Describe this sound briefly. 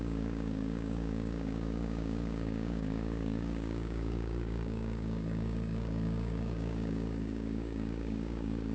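Honda CBR1000RR SP's inline-four running through a Yoshimura slip-on exhaust, echoing in a basement garage.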